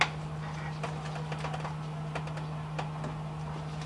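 Scattered light clicks and taps of pliers working the hose clamps off the transmission cooler lines, over a steady low hum.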